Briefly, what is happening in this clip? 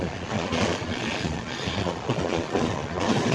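Train running at speed, heard from a carriage window: continuous wheel-on-rail rumble and clatter, with louder surges now and then.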